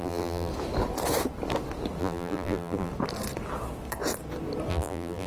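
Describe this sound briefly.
Close-miked eating sounds.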